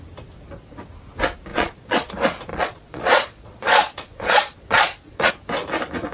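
Palette knife scraping oil paint across a stretched canvas in short strokes, about two a second, starting about a second in, laying shadow colour into a painted mountain.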